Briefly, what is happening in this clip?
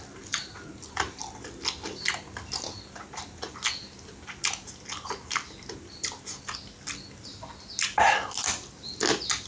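Close-miked chewing and crunching of a hand-eaten meal of rice, spinach and crispy fried dried salted fish (gereh), made up of many small crisp crunches and mouth clicks.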